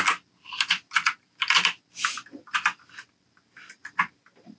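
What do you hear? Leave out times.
Keys on a Royal Kludge Sink87G TKL mechanical keyboard with RK brown tactile switches being pressed, giving irregular clacks: some single, some in quick runs.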